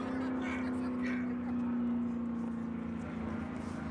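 A nearby engine running steadily at one even pitch, with faint voices over it.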